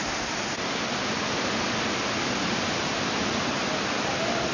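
Water of a waterfall and its rapids rushing over rock slabs into pools, a loud, steady, even rush of water.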